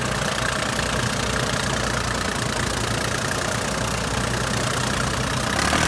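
Eicher 242 tractor's two-cylinder diesel engine running steadily at low speed with a knocking beat. The engine grows louder near the end as it is revved up.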